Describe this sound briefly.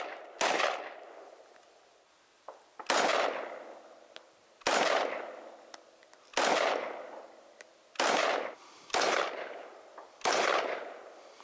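Ruger Mini-14 semi-automatic rifle fired repeatedly.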